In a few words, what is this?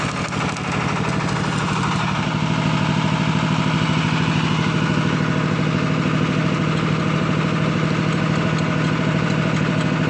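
engine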